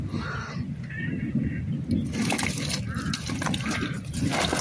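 Crows cawing in short calls, twice in the first two seconds and twice more past the middle. Faint clicks and rustles come from fish being handled in a woven sack.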